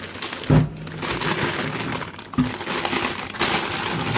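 Clear plastic bag crinkling and rustling as it is worked off an AIO liquid cooler's pump block and radiator, with a single sharp knock less than a second in.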